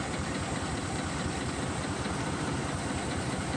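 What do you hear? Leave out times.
Steam traction engine running steadily under load, belted to a circular sawmill: a continuous mix of the engine's fast, even beat and steam hiss with the clatter of the flat belt and the spinning saw.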